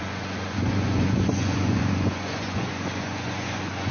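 Small speedboat's 60 hp outboard motor running at a steady cruising speed, with water rushing and slapping against the hull. The engine note holds one pitch while the overall loudness steps up and down a couple of times.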